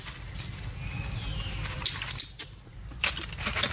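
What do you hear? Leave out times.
Footsteps crunching through dry fallen leaves: irregular crackles and snaps of brittle leaf litter.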